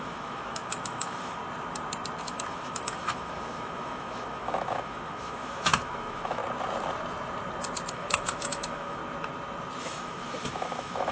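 Runs of short, light plastic clicks from the Micronics MANIC KM330 wireless slim mouse and keyboard as buttons and keys are pressed and the mouse is handled, with one louder knock about five and a half seconds in and a quick flurry of clicks near the end. A faint steady high whine sits underneath.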